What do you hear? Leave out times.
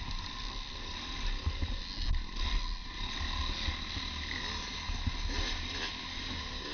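Dirt bike engine running under load, its revs rising and falling over rough sandy ground, with heavy wind rumble on the bike-mounted microphone.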